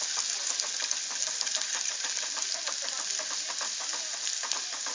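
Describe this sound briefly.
Sliced shallots and garlic sizzling in hot oil in an aluminium pot on a portable gas stove, with a metal utensil scraping and clicking against the pot as they are stirred.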